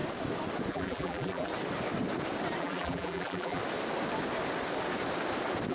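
Volcanic fumarole venting steam from the rocky ground: a loud, steady rushing hiss.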